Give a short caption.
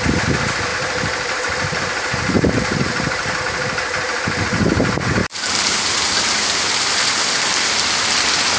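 Heavy rain pouring onto a paved street.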